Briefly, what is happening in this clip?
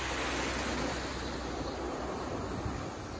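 Small waves washing up on a sand beach.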